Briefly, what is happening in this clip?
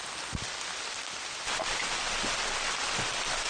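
Steady rain falling, with many single drops tapping.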